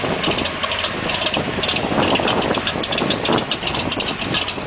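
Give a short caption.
The 350 cubic inch V8 of a Ford Popular gasser drag car idling steadily.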